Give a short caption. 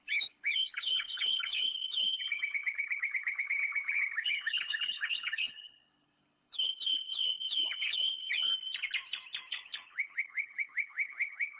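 Rapid bird-like chirps and trills in quick runs of repeated notes, broken by short pauses. It is a backing soundtrack that loops.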